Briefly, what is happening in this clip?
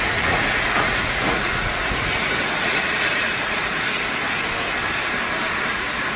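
Small steam locomotive moving away along the track.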